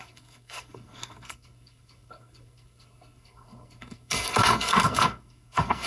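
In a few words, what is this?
paper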